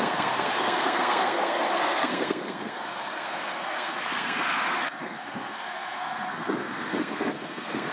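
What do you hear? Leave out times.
Lorries and a car passing on a wet road: a steady drone of diesel engines under the hiss of tyres on the wet surface.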